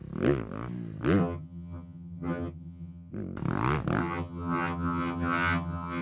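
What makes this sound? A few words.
motorcycle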